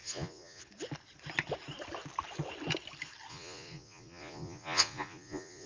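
Yara Shotgun 90 popper lure being jerked across the water surface, making a string of short, irregular pops and splashes, the loudest about four and a half seconds in.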